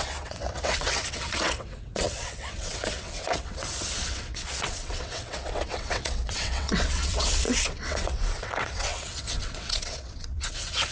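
Paper pages of a paperback coloring book rustling and scraping as hands smooth them flat and turn them, in uneven swells with a few sharper crinkles.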